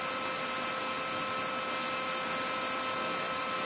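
Steady hum and hiss of a powered-up Okamoto IGM-15NC CNC internal grinder, with several steady tones and no change in level. No separate sound of the axis movement stands out.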